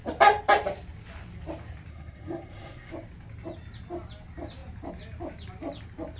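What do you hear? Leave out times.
Domestic chickens clucking and calling over and over in short notes.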